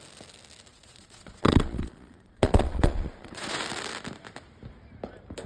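Aerial fireworks going off overhead: a loud bang about two seconds in, then a quick run of bangs, a crackling shower, and scattered smaller pops near the end.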